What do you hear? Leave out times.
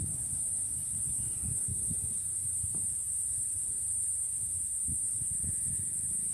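Steady high-pitched drone of insects, with low gusts of wind on the microphone.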